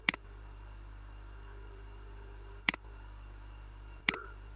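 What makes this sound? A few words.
computer mouse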